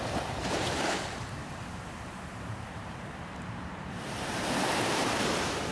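Surf breaking on a sandy beach: a steady rush of waves, swelling briefly about half a second in and again, louder, about four and a half seconds in as a wave washes up. Wind buffets the microphone.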